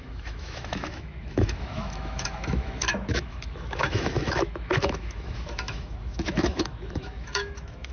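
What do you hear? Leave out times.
Scattered metallic clicks and knocks of an air rifle being handled.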